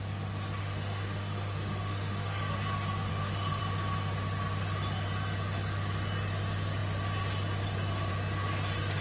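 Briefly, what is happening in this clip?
DTHR-300 truck-mounted water-well drilling rig running steadily under load, its engine and air compressor making a deep, even drone while it drills.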